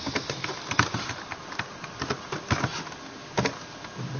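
Keys on a computer keyboard being typed, slow, irregular single key clicks.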